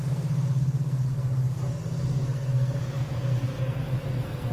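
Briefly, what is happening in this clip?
Wind buffeting the phone's microphone.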